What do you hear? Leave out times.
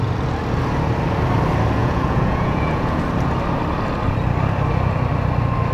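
Small motorcycle engine running steadily as it is ridden through street traffic.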